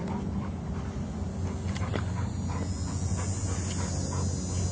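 Small sounds from a large dog on a leash, over a steady low background hum with scattered faint clicks; a high hiss comes in about halfway through.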